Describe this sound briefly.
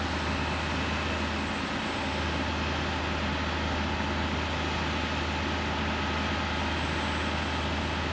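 A large engine running steadily.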